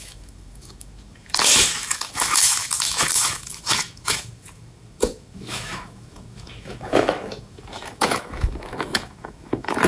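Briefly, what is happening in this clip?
Hands pressing, squishing and mixing sticky glossy slime in a tray.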